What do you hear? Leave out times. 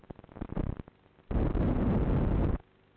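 Analog FPV video link audio: loud bursts of static hiss.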